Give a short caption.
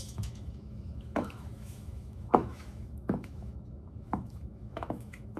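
High-heeled sandals clicking on a tile floor as she walks and turns: about a dozen heel strikes at uneven spacing.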